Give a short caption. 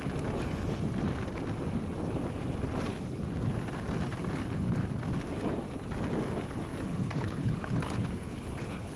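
Mountain bike ridden fast down a dirt singletrack: constant wind buffeting on the camera's microphone over the rumble of knobbly tyres, with frequent short knocks and rattles from the bike over the bumpy trail.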